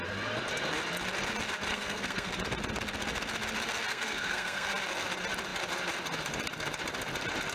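Autocross race car's engine running hard, heard from inside the cockpit, loud and continuous, its pitch drifting up and down with the throttle.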